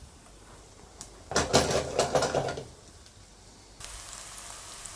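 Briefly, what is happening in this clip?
Sliced button mushrooms in a frying pan with onions and garlic.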